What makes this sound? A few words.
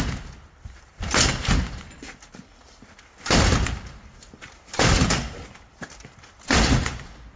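axe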